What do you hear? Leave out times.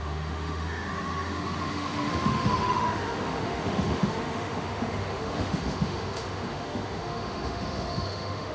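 A train passing, growing steadily louder.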